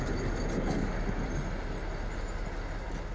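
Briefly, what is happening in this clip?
PKP SU45 diesel-electric locomotive passing close by with its diesel engine running and its wheels rolling over the rails.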